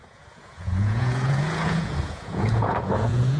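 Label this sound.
car engine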